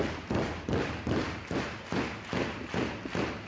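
A crowd clapping in steady unison, about three claps a second.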